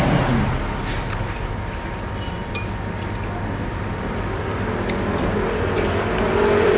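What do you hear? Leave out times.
Road traffic.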